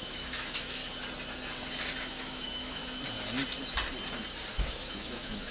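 Toy train running around its oval floor track: its small motor gives a steady hum under a rattling hiss, with a few clicks.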